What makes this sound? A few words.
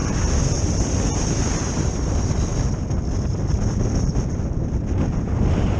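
wind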